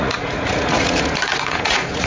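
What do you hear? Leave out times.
Thin clear plastic clamshell food container being opened and handled.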